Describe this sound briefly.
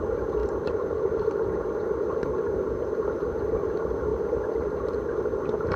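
Creek water running, heard from a camera submerged on the stream bed: a steady, muffled rush with a few faint clicks scattered through it.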